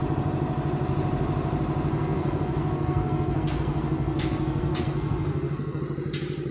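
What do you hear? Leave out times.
Diesel engine of an Indian Railways OHE inspection tower car running steadily, with a few sharp clicks along the way.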